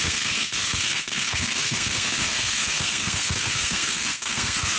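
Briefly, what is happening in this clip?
Ground fountain firework spraying sparks with a loud steady hiss and dense, rapid popping.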